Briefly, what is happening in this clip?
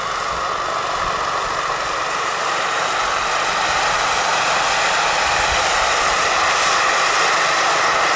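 Turbine-powered large-scale RC Jet Ranger model helicopter flying a low pass: a steady turbine whine over the main and tail rotor noise, growing louder as it comes near.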